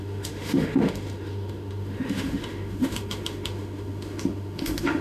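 Small objects being handled on a table: scattered light clicks and taps, with two louder knocks about half a second in, over a faint steady hum.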